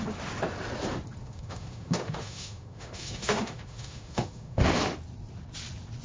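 Broom swept across a bare concrete floor in short, scratchy strokes, about one a second, with a louder scrape at the start.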